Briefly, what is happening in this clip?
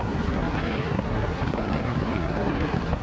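Small multirotor drone's motors and propellers running steadily, heard from its onboard camera as a constant hum with wind rush.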